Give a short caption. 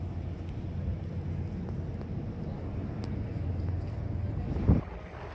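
Steady low rumble of highway traffic with wind buffeting the microphone.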